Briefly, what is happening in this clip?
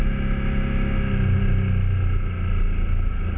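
BMW motorcycle engine running on the road, heard on board the bike.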